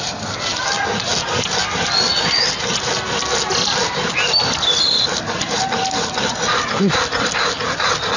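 Stone roller grinding chilies into paste on a flat stone slab (sil-batta), a gritty rasping rub repeated with each back-and-forth stroke.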